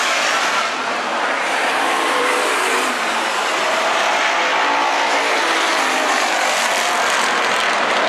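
Several race cars running laps on a dirt oval, their engines loud and continuous. Engine pitch rises and falls as the cars pass through the turns and down the straight.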